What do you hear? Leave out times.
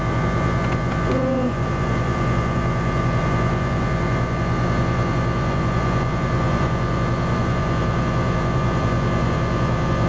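Carrier central air conditioner's outdoor condensing unit running: a steady hum of the compressor with the condenser fan's rushing air, under a heavy heat load.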